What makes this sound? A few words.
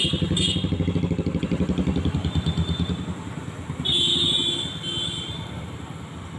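motorcycle traffic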